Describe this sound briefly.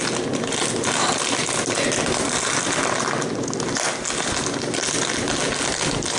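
Thin clear plastic bag crinkling and crackling as hands unwrap a small figure from it, with a few sharp clicks.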